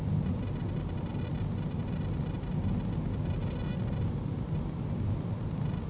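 Steady low rumble of a car's engine and tyres on the road, heard inside the cabin as it drives through a roundabout.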